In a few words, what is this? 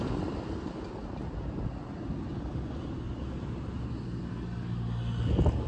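wind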